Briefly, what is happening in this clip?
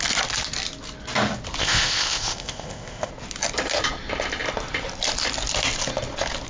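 Foil trading-card pack wrappers crinkling and tearing as they are pulled open by hand, in repeated bursts of crackling.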